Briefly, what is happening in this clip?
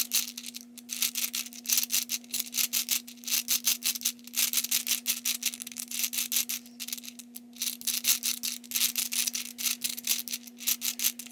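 Plastic balls of a Hungarian Rings puzzle clicking and rattling as its two interlocking rings are turned by hand, in quick runs of rapid clicks with short pauses between turns.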